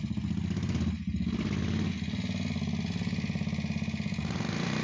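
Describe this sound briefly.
Aermacchi 250cc Sprint motorcycle's single-cylinder four-stroke engine running steadily, ridden at low speed. The revs rise and fall a few times.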